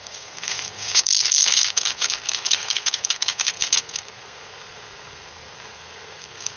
Insect buzz scurry heast bug electrical distorted pbol 77mel 190906
Close up, cicada on the ground, scurrying around, intermittent loud buzzing. Homemade parabolic with EM172s.